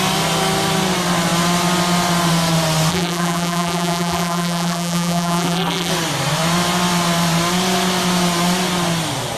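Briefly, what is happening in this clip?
Two-stroke chainsaw running and cutting wood, its engine pitch rising and falling as it bogs and revs under load.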